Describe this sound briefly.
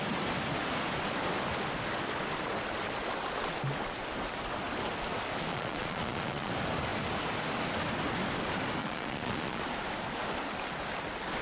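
Surf: small waves breaking and washing up a beach, a steady rush of water that swells and falls back several times.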